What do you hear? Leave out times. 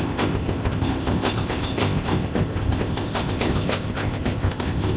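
R142A subway train pulling out along an elevated line, its wheels clattering over the rail joints.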